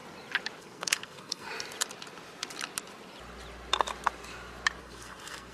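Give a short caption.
Irregular light clicks and wet crunchy handling: pearls clicking against one another in the palm and against the shell as fingers work them out of the soft flesh of an opened freshwater mussel.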